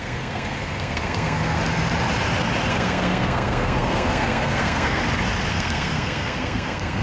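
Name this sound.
traffic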